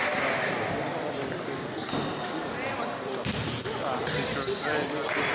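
Table tennis balls knocking sharply on bats and tables a few times, over a background of chatter from spectators in the hall.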